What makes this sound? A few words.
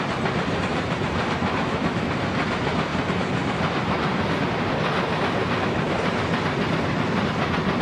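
freight train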